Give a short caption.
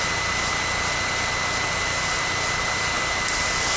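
Steady hiss of recording noise with a low hum and a thin, constant high whine, broken by a few faint, brief clicks of hands handling hair and pins.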